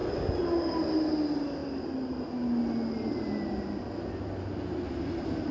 Sound effects > Vehicles
04.Tram tostop hervanta28.11
A tram is nearing a tram station, slowing down in order to stop. You can hear the slowing down.
stop, field-recording